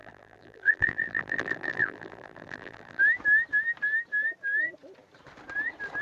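Birds in a pigeon loft: three runs of short high peeps, about five a second, the middle run rising note by note. A rustle of handling comes first.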